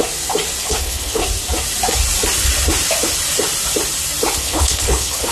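Raw seasoned chicken drumsticks sizzling on the hot cast iron grates of a Char-Griller Akorn kamado at about 450 °F as they are laid on: a steady hiss with small crackles and pops several times a second, and a few sharper clicks.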